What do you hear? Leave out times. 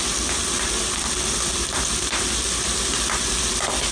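Black beans cooking in a hot pan, a steady low sizzle with a few sharp clicks scattered through it.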